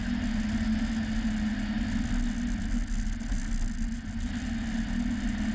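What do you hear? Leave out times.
A car driving, heard from a camera mounted on its hood: a steady engine drone over low road rumble.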